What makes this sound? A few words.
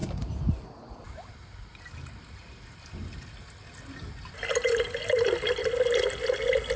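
pouring water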